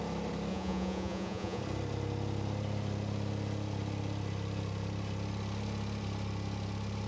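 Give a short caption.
Turbocharged Mazda RX-7 rotary engine, freshly installed with a GT35R turbo, idling steadily.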